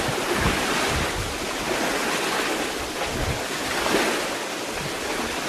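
Ocean surf: a steady rush of waves that cuts in suddenly and gently swells and eases.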